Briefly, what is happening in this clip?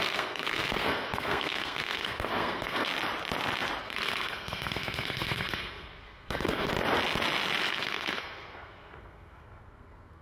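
Hallmark Witches Tongue firework barrage firing.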